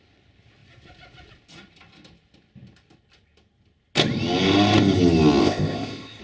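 Starter motor of a UTB-Fiat 445 DT tractor's diesel engine cranking it at about −5 °C: a sharp click about four seconds in, then about two and a half seconds of cranking that dies away without the engine catching, a failed cold-start attempt.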